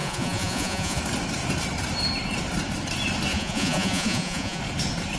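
Ride-on scale 0-8-0 locomotive and coal train pulling away on steel track: a steady low rolling rumble of the wheels with irregular clicking over the rail joints.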